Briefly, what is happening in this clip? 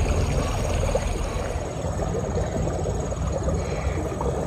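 Outdoor ambience of insects trilling steadily.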